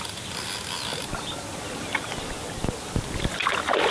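Fishing reel ticking as line is wound in, then a hooked fish splashing at the surface near the end as it is drawn to the landing net.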